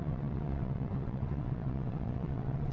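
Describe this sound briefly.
Steady low rumble of a car's engine and tyres on the road, heard from inside the cab while driving.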